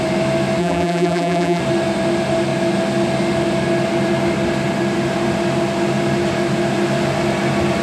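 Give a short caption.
Three Suzuki 250 HP V6 four-stroke outboard motors running at full throttle, a loud, steady drone of several held tones over a rush of noise.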